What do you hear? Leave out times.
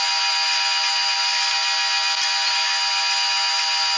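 Drill press running at a steady pitch while drilling small holes in a titanium handle slab.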